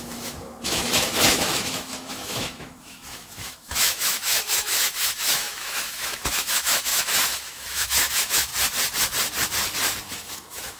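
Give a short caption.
Disposable diaper crinkling and rustling as it is handled, in stretches of quick, even rubbing strokes with short pauses between them.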